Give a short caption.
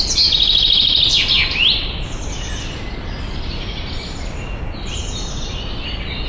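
Small birds chirping and calling in a busy chorus of short high calls.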